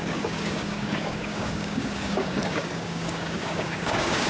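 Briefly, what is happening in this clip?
Wind buffeting the microphone and water rushing around a moving boat.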